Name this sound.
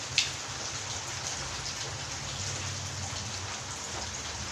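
rain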